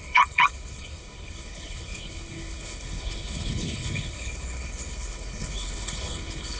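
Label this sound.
toy car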